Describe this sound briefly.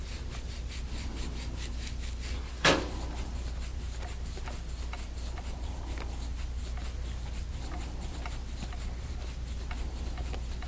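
Fingertips rubbing and kneading the skin along the side of a neck in a faint, soft rubbing, over a steady low hum.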